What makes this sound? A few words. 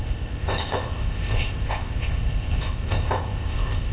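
hand tool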